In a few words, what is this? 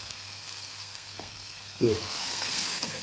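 frying food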